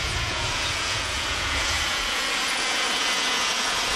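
Turbine engine of a radio-controlled Kaman K-MAX model helicopter running with a steady high whine that rises slightly in pitch near the end. A low rumble underneath stops about halfway through.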